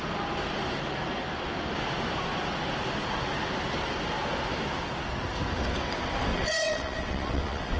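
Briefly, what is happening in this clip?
Steady railway-station background noise.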